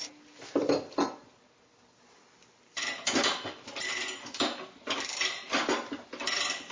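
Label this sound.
ratchet wrench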